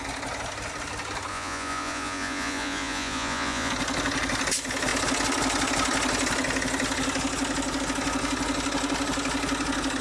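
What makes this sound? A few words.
tractor engine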